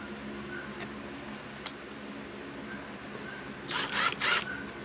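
Cordless drill running into a poplar board in short rasping bursts: two quick bursts about three and a half seconds in, then a longer one near the end.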